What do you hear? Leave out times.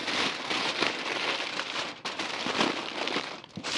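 Aluminium foil crinkling and crumpling as it is folded by hand into a wrapped parcel.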